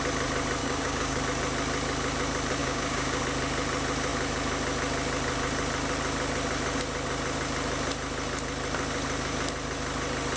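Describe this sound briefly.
1.6 HDi four-cylinder common-rail turbodiesel idling steadily while a cleaning liquid is fed into its air intake from an upturned bottle, to clean the injection system.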